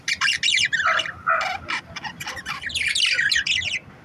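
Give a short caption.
Budgerigars chirping and chattering in quick, high bursts.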